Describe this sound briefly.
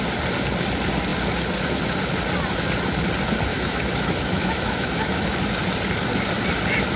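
Shallow water running over rocks in a narrow stone-lined channel.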